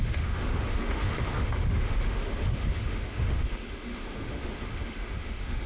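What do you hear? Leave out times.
Wind buffeting the microphone of a mountain bike rider on the move.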